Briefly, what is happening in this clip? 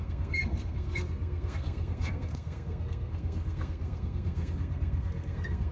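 A steady, low machine rumble with a fast even pulse, with scattered light clicks and taps over it.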